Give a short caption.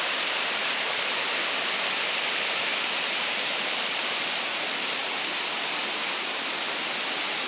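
River water rushing steadily over a small weir and shallow riffles: a constant, even rush of white water.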